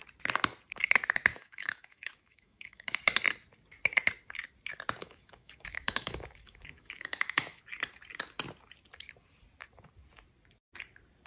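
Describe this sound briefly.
A cat chewing crunchy food: runs of sharp, rapid crunches in clusters, with short pauses between them.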